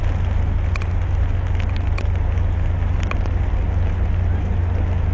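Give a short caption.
Wind rumbling steadily on the microphone.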